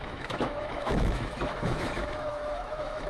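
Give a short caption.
Car driving at speed on a highway with steady road and wind noise and scattered clicks.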